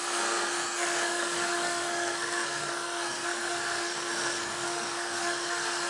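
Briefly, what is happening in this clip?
Handheld router mounted as the spindle of a homemade CNC machine, running with a steady high motor whine while its bit carves lettering into a wooden plank.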